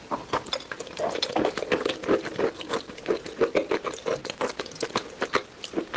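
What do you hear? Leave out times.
Close-up chewing of crunchy, crumbly food: dense, continuous crackling crunches with mouth sounds.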